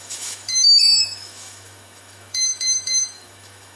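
A 40A Hype Alpha brushless ESC plays its start-up tones through the 2826 brushless motor as the 3S LiPo is connected. A short tune of stepped beeps comes about a second in, then three short beeps near three seconds in. These are the ESC powering up and arming normally.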